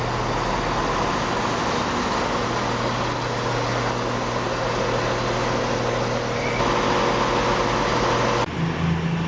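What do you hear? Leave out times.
Diesel engines of a CrossCountry Class 170 Turbostar running as the train rolls in along the platform, growing louder.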